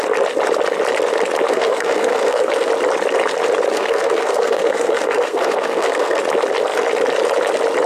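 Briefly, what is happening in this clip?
Water boiling hard: a steady, dense bubbling full of small pops and gurgles.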